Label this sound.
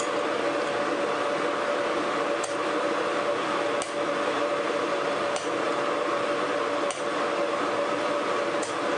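hammer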